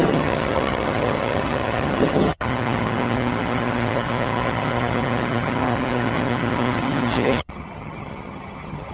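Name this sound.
boat engine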